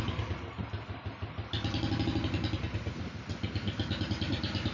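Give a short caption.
Motorcycle engine idling steadily with a fast, even pulse.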